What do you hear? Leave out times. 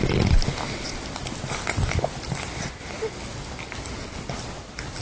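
Toothless Cavalier King Charles Spaniel gumming and licking a dental stick: irregular wet smacks and soft clicks.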